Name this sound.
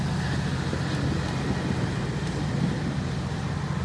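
train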